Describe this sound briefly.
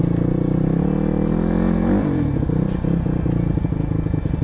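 CX250R dirt bike engine running as the bike is ridden over a rough dirt track, its pitch rising and falling with the throttle.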